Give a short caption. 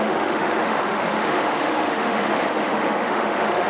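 Rescue helicopter's rotor and turbine engines running loud and steady as it comes in to land.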